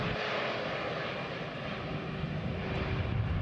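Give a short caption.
Boeing 777 airliner on final approach with its landing gear down, its two jet engines making a steady loud roar. A whine in the roar slowly falls in pitch as the aircraft flies past.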